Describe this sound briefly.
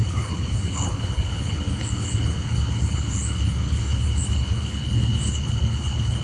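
Night insects calling steadily: a constant high trill with a faster pulsing chirp above it, over a low steady rumble.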